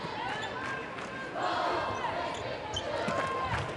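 Arena crowd voices calling and shouting over each other, louder from about halfway through, with a basketball being dribbled on the hardwood court.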